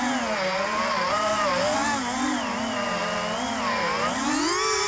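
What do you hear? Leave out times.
FPV quadcopter's brushless motors and propellers whining, the pitch constantly swelling and dipping with the throttle.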